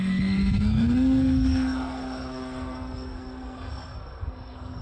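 Electric model-airplane motor and propeller of an FMS Pitts V2 RC biplane (Predator brushless motor on a 6S LiPo) going to full power for takeoff. The whine rises in pitch about a second in, then holds steady and fades as the plane climbs away.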